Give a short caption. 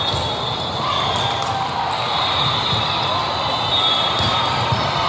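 Volleyball gym sound: a steady hubbub of voices from players and spectators, with the sharp smacks of the ball being hit a few times during a rally.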